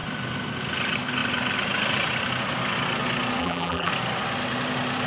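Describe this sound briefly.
Massey Ferguson 2607 tractor's diesel engine running under load while its front loader scrapes and lifts soil.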